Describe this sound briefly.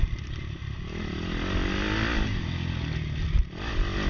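Bucci pit bike's four-stroke single-cylinder engine revving up and falling back again and again as it is ridden round a dirt track, heard from on board the bike.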